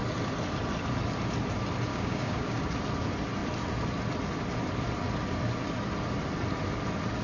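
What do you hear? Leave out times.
Chicken afritada stew simmering in a pan, its tomato sauce bubbling and crackling in a steady hiss over a faint steady hum.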